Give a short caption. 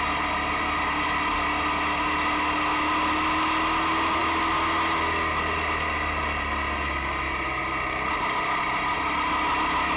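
Motorcycle engine running while riding.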